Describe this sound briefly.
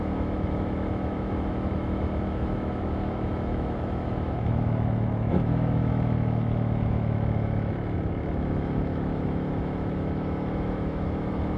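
2023 Ducati Monster SP's 937 cc L-twin engine heard from the rider's seat while cruising at a steady throttle.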